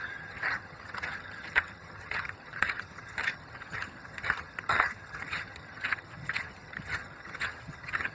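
Footsteps of a person walking on a sandy gravel path, about two steps a second, each a short gritty crunch.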